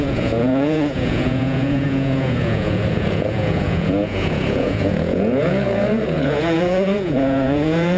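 KTM 125 SX two-stroke single-cylinder motocross engine under way, revving up and dropping back again and again as the throttle is worked around the track.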